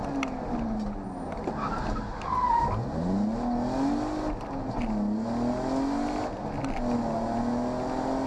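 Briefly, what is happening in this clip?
BMW E36 328i's 2.8-litre straight-six engine heard from inside the caged cabin at full rally pace. It revs up through the gears again and again, dropping back on each shift and when slowing for corners.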